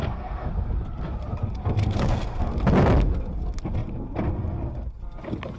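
Car crash heard from inside the car: a loud bang just after the start, two more heavy thumps about one and a half and two and a half seconds in, then a rough rumble with scattered knocks and rattles as the car runs off the road across rough grass.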